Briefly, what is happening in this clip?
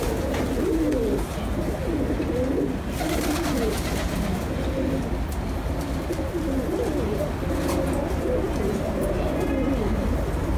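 Several domestic pigeons cooing continuously in overlapping low, burbling coos.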